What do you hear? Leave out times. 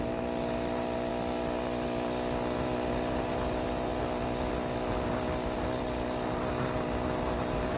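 Small 49cc single-cylinder four-stroke engine of a motorized bicycle running steadily at an unchanging pitch, with a rough low rumble of wind and road noise underneath.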